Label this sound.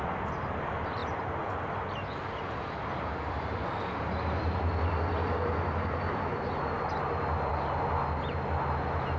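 diesel locomotive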